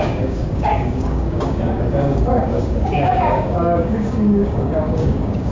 Walnut Creek, CA, USA - Tickets
Someone taking tickets for a movie. Recorded with a Samsung S5 Android phone.